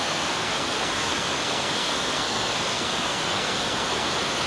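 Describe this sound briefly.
Steady, loud rush of airflow over a camera mounted on an aircraft's wing in flight, an even hiss-like roar with no changes.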